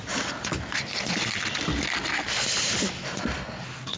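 Scattered clicks, knocks and rustling from firewood and kindling being handled in a fireplace as a campfire is being lit.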